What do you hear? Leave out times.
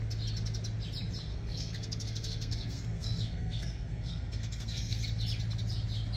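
Small birds chirping over and over, over a steady low hum that is the loudest sound.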